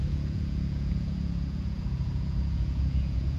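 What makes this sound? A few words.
vehicle engine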